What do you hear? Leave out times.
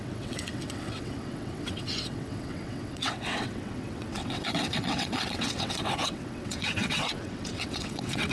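A multitool blade sawing through crisp, crunchy fried food.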